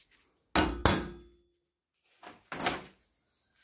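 Sharp metal-on-metal knocks at a steel bench vise, in two pairs, the louder pair about a second in and a second pair near three seconds, each with a brief ringing decay.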